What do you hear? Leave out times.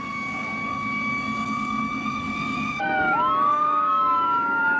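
Fire truck sirens across several short clips: first a slow, rising wail.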